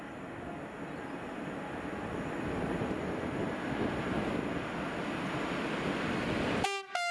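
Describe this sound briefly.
Newag Dragon 2 electric freight locomotive sounding its horn.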